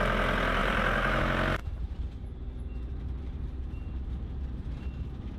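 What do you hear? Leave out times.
A few sharp knocks and clicks of the camper's doors and interior fittings.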